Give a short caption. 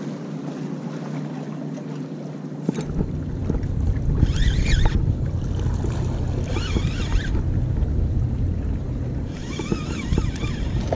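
Sea water washing against jetty rocks under a steady low hum.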